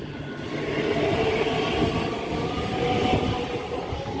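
ScotRail Class 385 electric multiple unit running past the platform and away: a steady rumble of wheels on rail with a faint whine from the traction equipment, swelling about a second in.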